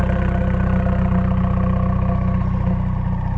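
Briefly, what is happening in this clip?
Ford Focus RS's 2.3-litre turbocharged four-cylinder idling at the exhaust tips, warming up after a block-heated start.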